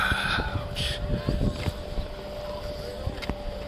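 Wind buffeting the microphone while skiing, a low rumble that comes in uneven gusts. A brief voice sounds at the very start.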